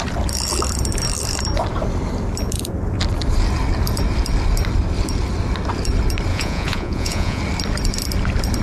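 Spinning fishing reel being handled and cranked, giving irregular mechanical clicks and ticks over a steady low rumble.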